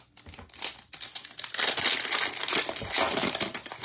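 Baseball card pack wrapper crinkling as it is handled: a dense run of crackly rustles that builds from about half a second in and is loudest in the middle.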